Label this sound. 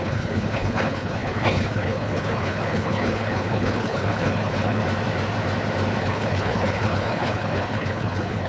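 train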